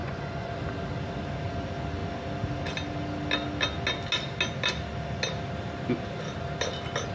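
Metal knocking on a welded steel plate: about a dozen sharp, irregular strikes starting some two and a half seconds in, chipping slag off fresh stick-weld beads, over a steady low hum.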